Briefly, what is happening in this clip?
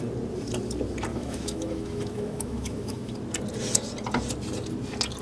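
Close-miked chewing of chewy tteokbokki rice cakes, with irregular wet mouth clicks and smacks over a steady low hum.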